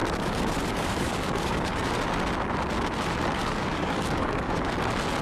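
Strong wind buffeting the microphone: a loud, steady rush and rumble of wind noise.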